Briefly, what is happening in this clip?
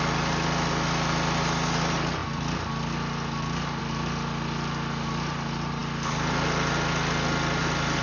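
A gas-engine pressure washer running steadily while its water jet hisses against a lawn mower's deck.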